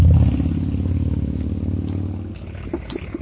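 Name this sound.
motorcycle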